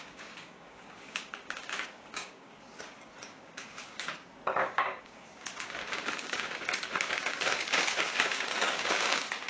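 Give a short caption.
Hands working food and kitchenware: scattered clicks and taps.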